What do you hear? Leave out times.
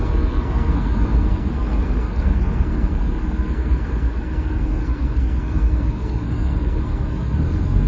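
A car driving in city traffic: a steady low rumble of engine and road noise.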